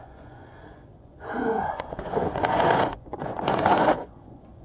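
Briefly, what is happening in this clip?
Kitchen handling noises.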